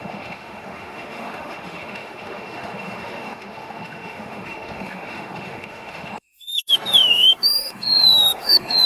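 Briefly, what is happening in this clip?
Golden-bellied gerygone (remetuk laut) singing a run of high, thin whistled notes, many sliding downward.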